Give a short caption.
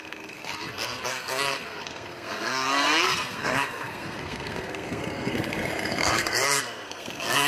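Two-stroke engine of a Rovan Baja RC buggy being tested after a carburetor overhaul.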